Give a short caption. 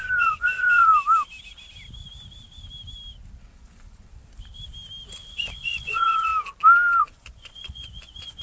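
Whistled notes in several runs.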